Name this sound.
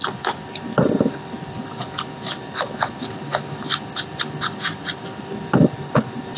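ink pad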